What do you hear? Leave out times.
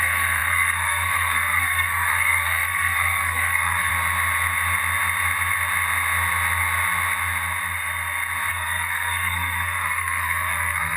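Quadcopter's electric motors and propellers running in a hover, heard from a GoPro mounted on the quad: a steady, loud buzz with a whine, its pitch shifting slightly now and then as the motors adjust.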